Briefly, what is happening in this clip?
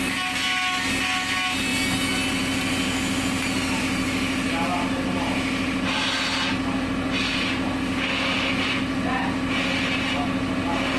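Flexible-shaft rotary tool grinding inside the horn mouthpiece of a Yemenite shofar to carve its bowl: a whine with a steady motor hum underneath.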